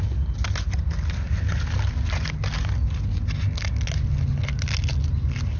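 Dry, papery Hildegardia populifolia fruit being torn open by hand to reach the seeds: a run of short crackles and tearing clicks starting about half a second in, over a low steady rumble.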